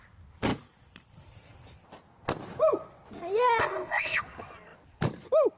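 A tipped-over Roman candle lying on the grass, firing: four sharp pops, about a second and a half apart, as it shoots out its stars. Short shouted exclamations come between the pops.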